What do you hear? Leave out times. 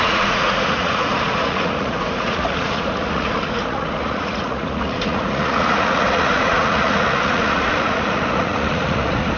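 Ocean surf washing onto a rocky shore, swelling and easing a few times.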